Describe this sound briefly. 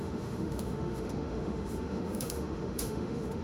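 Steady low background hum with a few light, sharp clicks and ticks scattered through it, as pine chips and shavings drop onto concrete during carving.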